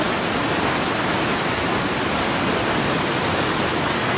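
Steady rushing of a shallow river flowing fast over rocks and small rapids.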